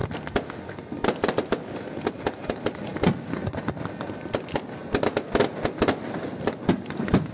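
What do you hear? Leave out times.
Fireworks set off close by.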